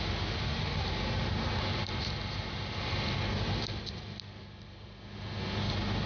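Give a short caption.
Ferry under way: the engines run with a steady low drone under the rushing noise of water along the hull.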